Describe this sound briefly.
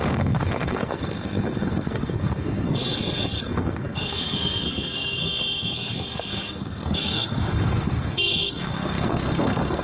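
Steady road noise of a motorcycle ride.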